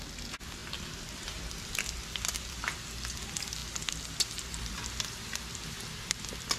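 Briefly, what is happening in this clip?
Bacon strips frying on a Blackstone flat-top griddle.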